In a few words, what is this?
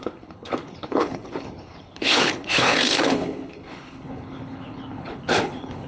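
cordless drill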